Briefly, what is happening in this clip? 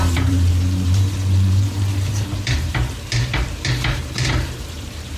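A black plastic spatula stirring ground meat and peas in a stainless steel pot, with irregular scrapes and clacks against the pan.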